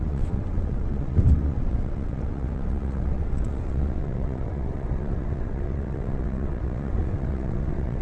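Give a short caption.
Steady low rumble of a car on the move, heard from inside the cabin: tyre and engine noise.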